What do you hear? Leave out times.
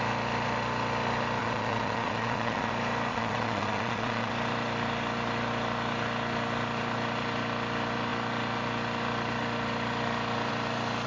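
Coleman Powermate 1500 portable generator's engine running steadily at an even, constant speed.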